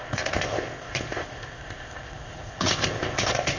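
Bursts of automatic gunfire from blank-firing weapons: a short rapid burst just after the start, a single shot about a second in, then a longer broken burst near three seconds in. Wind rumbles on the microphone underneath.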